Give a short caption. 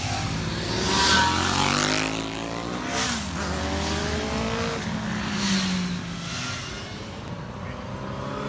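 A steady procession of motorcycles riding past and accelerating, several engine notes overlapping and rising and falling in pitch one after another.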